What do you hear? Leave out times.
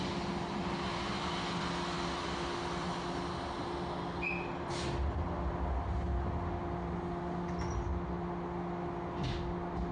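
Steady electrical hum and rumble inside an electric commuter train carriage, holding one pitch, with a few scattered clicks and knocks.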